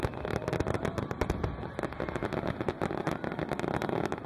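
Aerial fireworks shells bursting in a rapid barrage, many overlapping bangs and cracks with no gap between them, thinning slightly near the end.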